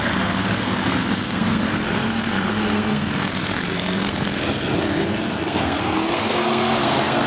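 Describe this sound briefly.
Several dirt-track pure stock race cars racing in a pack, their engines under hard throttle, rising and falling in pitch as the cars go around.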